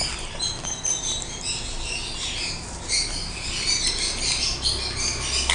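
Baby birds squeaking: many short, high-pitched cheeps in quick succession. These are typical of chicks begging while being hand-fed.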